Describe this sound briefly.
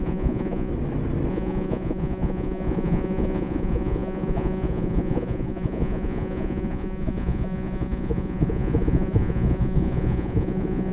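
Aprilia Tuono V4's V4 engine with an SC Project slip-on exhaust, running under way at fairly steady revs, its pitch drifting gently up and down.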